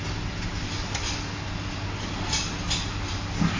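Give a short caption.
Automatic filter integrity tester running a bubble point test on a PTFE filter cartridge: a steady low mechanical hum with a few short, high hisses of air.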